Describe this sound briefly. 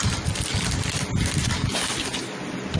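Wooden spatula pounding and mashing fudge bar cakes in a bowl.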